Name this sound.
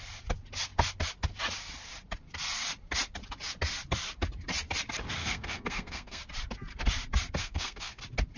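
broom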